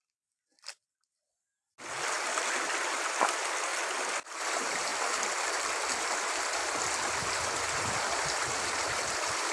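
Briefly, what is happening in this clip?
Shallow, rocky river running with a steady, even rush of water.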